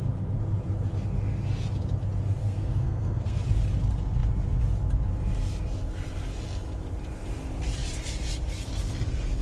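Low, steady road and tyre rumble of an electric car, a Tesla Model 3 Performance, driving slowly, heard from inside the cabin, with no engine note.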